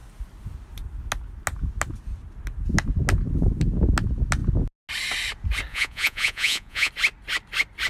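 Cordless drill-driver working on a concrete wall while an outdoor light fitting goes up: sharp clicks over a low grinding that grows loud in the middle, then short whirring bursts, about three a second, each rising in pitch, as screws are driven through the fitting's round base. The sound cuts off abruptly three times.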